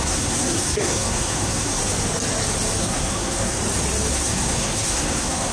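Chicken and masala sizzling in their released oil in a non-stick pot while a wooden spatula stirs them. A single sharp knock of the spatula against the pot about half a second in, and a lighter click a little later.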